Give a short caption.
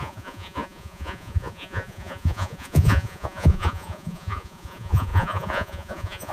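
Two dogs play-wrestling, panting as they mouth at each other.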